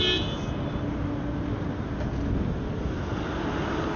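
Road traffic noise with a low rumble of wind, and a short, high-pitched toot like a horn about a quarter of a second in.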